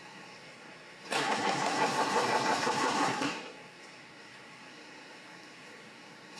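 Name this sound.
crimping machine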